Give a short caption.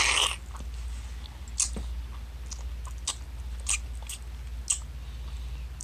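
Close mouth sounds of eating a ripe mango: biting, sucking and chewing the soft pulp off the fruit and its peel. Many sharp wet smacks and clicks, irregularly spaced.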